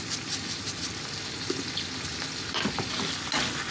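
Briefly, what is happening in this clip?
Cubes of steak sizzling in an iron frying pan, with scattered clicks and knocks as the meat is stirred and tossed with a utensil.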